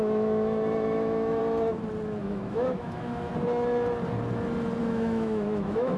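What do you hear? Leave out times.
Ferrari F430's V8 engine heard from inside the cockpit at racing speed. The revs climb in long rising sweeps, drop suddenly at gear changes, and give short quick blips as it comes off the throttle into corners.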